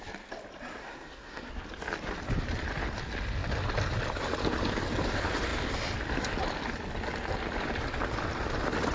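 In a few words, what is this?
mountain bike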